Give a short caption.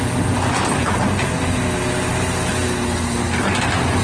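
Large hydraulic excavator at work digging: its diesel engine runs continuously under load with a steady hum, punctuated by many sharp clanks and knocks.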